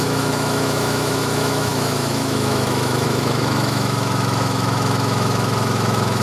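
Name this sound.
snowblower engine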